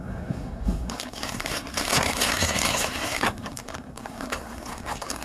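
Plastic wrapping crinkling as it is handled, in a dense crackling spell that builds from about half a second in and stops abruptly about three seconds in, then lighter rustling.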